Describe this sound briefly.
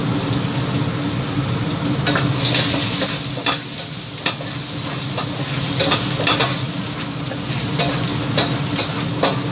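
Ginger and minced garlic sizzling in hot oil in a pan, with a spatula clicking and scraping against the pan now and then as it is stirred.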